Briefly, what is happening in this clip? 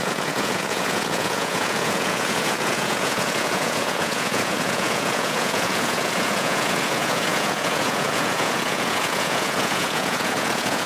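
Two long rolls of Chinese string firecrackers going off together: a dense, unbroken crackle of rapid small bangs.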